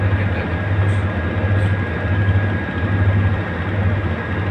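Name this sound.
boat engine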